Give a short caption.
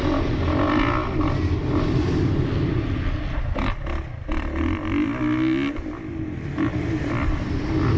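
450cc four-stroke motocross bike engine revving hard and changing pitch as the throttle opens and closes around a dirt track.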